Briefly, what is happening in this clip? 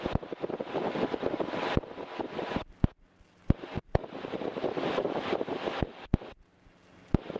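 Loud crackling static on the Cessna 150's cockpit intercom audio, cutting in and out abruptly several times.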